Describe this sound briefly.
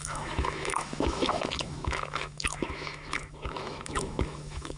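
Close-miked mouth sounds of eating stracciatella pudding, a soft cream mousse with chocolate flakes, from a spoon. There is wet chewing and smacking with many sharp clicks, and the bits of chocolate are slightly crunchy.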